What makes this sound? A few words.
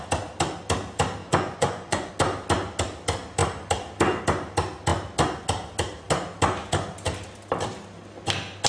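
mortar and pestle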